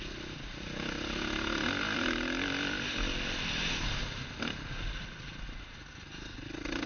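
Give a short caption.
2015 KTM 450 XC's single-cylinder four-stroke engine under way on a dirt trail, its revs rising and falling with the throttle in several surges.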